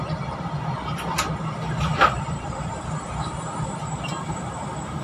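Steady low hum inside a stationary Chu-Kuang express passenger carriage, with two short squeaks, one a little over a second in and a louder one about two seconds in.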